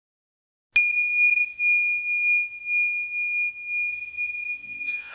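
A single bell chime struck about half a second in, ringing one clear high tone that slowly fades with a gentle pulsing. Faint room noise comes in near the end.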